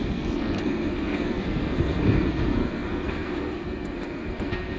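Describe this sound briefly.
Train rolling away after passing through, its wheel-on-rail rumble fading slowly.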